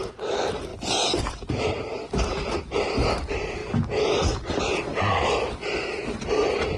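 A person breathing hard, with quick panting breaths about twice a second close to the microphone. A few soft thuds of footsteps land on the sandy cave floor.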